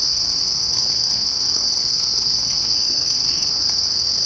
水上巷, 桃米里, Puli Township - Cicadas cries
Facing the woods, Raindrop sound, Cicadas cries
Zoom H2n MS+XY